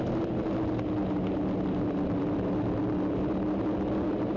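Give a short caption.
PASS Modified race car's V8 engine running loud on the oval, heard from a camera mounted on its own hood.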